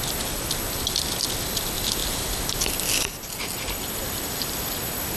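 Grass and reed stems rustling with scattered small clicks as a hooked traíra is held and worked free with pliers at the water's edge. There are two sharper clicks a little past two and a half seconds in.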